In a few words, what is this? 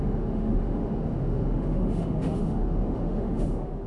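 airliner cabin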